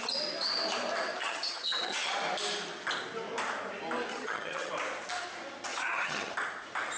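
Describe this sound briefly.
Table tennis ball clicking back and forth between paddles and the table in rallies: runs of sharp, quick clicks with short gaps between points.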